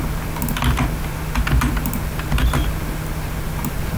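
Computer keyboard keys clicking in scattered, irregular keystrokes, about a dozen, over a faint steady low hum.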